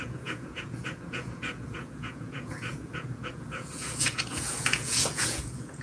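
Jindo-mix dog panting softly with his mouth open, quick and even at about four pants a second. The panting stops about three and a half seconds in and gives way to a few faint rustling noises as he moves.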